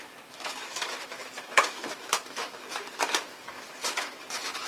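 Stiff drafting-vellum pieces rustling and crackling as they are handled and slotted together, in a string of irregular sharp crinkles and clicks, the sharpest about one and a half seconds in.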